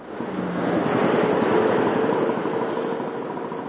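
Road traffic at the reporter's roadside position: a motor vehicle going past, its noise swelling about a second in and then slowly fading.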